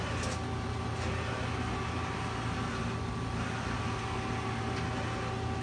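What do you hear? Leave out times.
2007 Mazak Nexus QTN 250MSY CNC turning center running: a steady machine hum with a steady whine over it, holding an even level, with a few faint ticks.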